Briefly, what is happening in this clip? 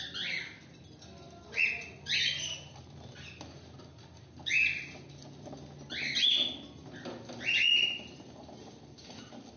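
Cockatiels calling.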